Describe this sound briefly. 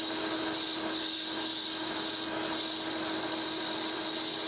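Metal lathe running steadily while a cemented carbide tool takes a light hand-fed cut of about ten thousandths across a flat belt pulley. The sound is a steady hum under a continuous hiss of the cut.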